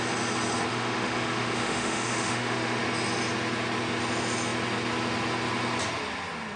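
Metal lathe running with a steady motor and gear hum while a flat file is pressed against the spinning chuck backplate four times in short scraping strokes to knock off burrs. About five and a half seconds in there is a click and the lathe winds down.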